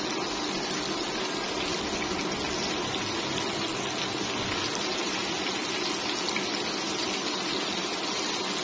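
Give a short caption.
Flour-coated chicken pieces deep-frying in a wok of hot oil: a steady, even sizzle.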